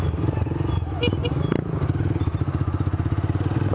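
Motorcycle engine running at steady low revs while riding, with one sharp click a little before the middle.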